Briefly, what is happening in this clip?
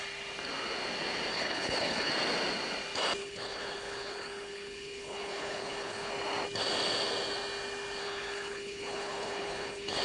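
Cockpit radio and tape audio.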